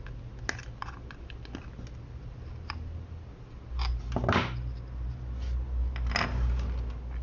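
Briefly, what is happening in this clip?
Flush side cutters snipping the wire leads of components on a small circuit board, a series of sharp clicks.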